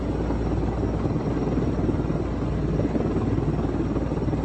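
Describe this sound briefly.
Sikorsky S-64 Skycrane heavy-lift helicopter hovering with a load line slung beneath it.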